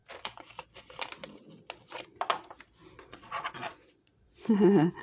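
Costume jewelry clicking and clinking as the pieces are handled and picked through, a string of light metallic clicks. A short voice sound comes near the end.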